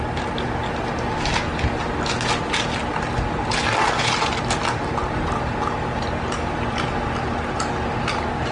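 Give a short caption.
German shepherd puppy crunching and licking ice chunks from a handheld plastic tub.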